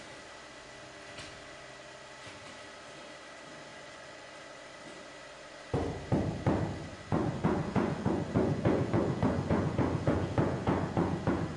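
A steady hum, then from about halfway a rapid run of sharp knocks, about four a second: the end of a wooden handle tapping a freshly laid 2x2 floor tile to bed it into the mortar.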